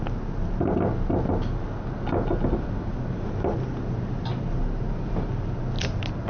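A spatula stirring melted butter in a glass measuring cup, tapping and scraping against the glass in short bunches of light clicks, with a few sharper clicks near the end.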